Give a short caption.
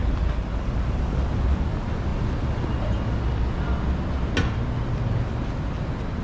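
City street traffic: cars passing and a steady road rumble.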